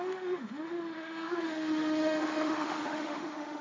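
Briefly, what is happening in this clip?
Aquacraft Motley Crew RC speedboat's brushless electric motor and propeller whining at a steady pitch as it runs on the water. It grows louder and fainter as the boat makes its passes, with a hiss of spray on the nearer ones. It is running on two 2S 5000 mAh packs in series, which the owner finds short of power.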